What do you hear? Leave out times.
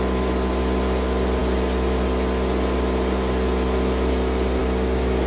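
Homemade cotton candy machine running, its motor spinning the brass-and-Teflon heating head with a steady hum.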